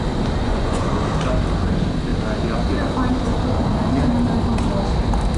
Grajska ulica, Maribor, Slovenia - corners for one minute
one minute for this corner: Grajska ulica 5